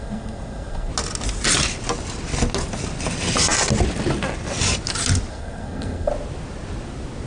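Handling noise: a run of irregular clicks, taps and rustles over a few seconds, with one sharp click about halfway through.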